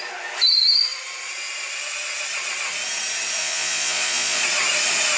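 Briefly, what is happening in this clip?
Cordless drill boring a 3/16-inch pilot hole through drywall into a metal stud, pressed hard.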